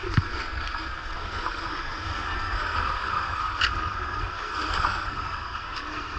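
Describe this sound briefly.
Fast-flowing water of a swollen river rushing steadily around a kayak, with a low rumble on the microphone and a few faint clicks.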